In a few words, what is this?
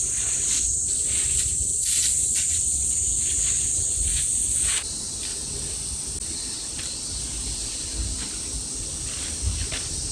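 insects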